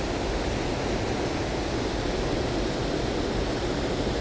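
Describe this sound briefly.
Waterfall rushing: a steady, even noise of falling water.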